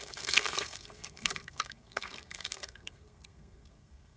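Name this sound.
water splashing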